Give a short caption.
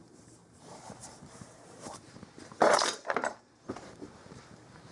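Open fire on a fireplace grate burning a canvas shoe, crackling with scattered small pops.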